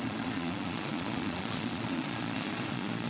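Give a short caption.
Double-deck regional passenger train rolling past along the platform, with a steady rumble of wheels on rail that grows louder as the coaches go by.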